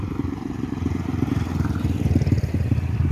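Small motorbike engines, a motorcycle with a passenger sidecar and a second motorbike, running as they approach and pass close by. The engine sound builds steadily and is loudest near the end as they go past.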